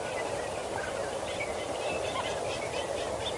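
Waterbirds calling: a rapid series of short, high chattering notes from about one and a half seconds in, over steady background noise.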